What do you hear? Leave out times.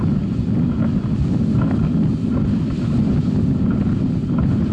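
Suzuki 50 hp outboard motor driving a small boat at speed.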